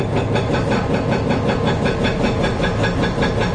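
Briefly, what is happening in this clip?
Caterpillar 335 excavator's diesel engine running steadily under working load.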